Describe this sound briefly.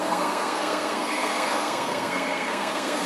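Radio-controlled model excavators and a model dump truck at work: a steady mechanical whirring of their small motors and drives, with a few short, thin whines through it.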